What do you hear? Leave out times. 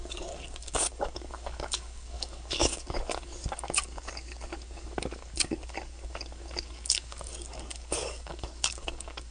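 Close-miked chewing and biting of saucy ribs dipped in cheese sauce, with many small wet mouth clicks.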